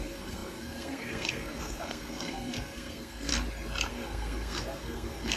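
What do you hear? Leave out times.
Keys and buttons of a grandMA1 lighting console being pressed, about ten short clicks at irregular intervals, over a steady low hum.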